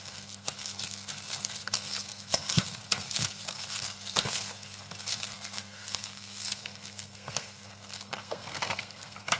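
Long loose plastic strips being pulled, crumpled and tangled: a dense, irregular crinkling and rustling with many small crackles, over a steady low hum.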